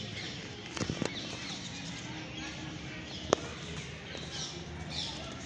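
Outdoor background murmur with faint chirping bird calls, broken by a few sharp clicks: two close together about half a second in and the loudest about three seconds in.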